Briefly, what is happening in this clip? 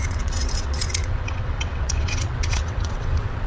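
Light metallic clinks and taps of connecting-rod bearing shells and rod caps being handled and fitted on an LS engine.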